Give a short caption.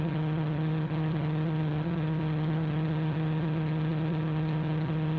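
Motorcycle engine running at a steady cruising speed, heard from the camera bike: a loud, even drone that holds one pitch throughout.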